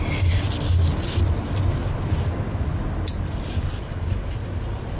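Chili pepper plant leaves rustling as its shoot tips are cut off, with a few dull thumps in the first second or so and one sharp snip a little over three seconds in.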